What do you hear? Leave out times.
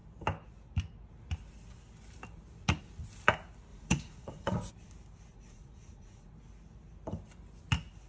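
Wooden rolling pin working a stiff, chilled block of butter dough on a granite countertop: quiet rubbing and rolling.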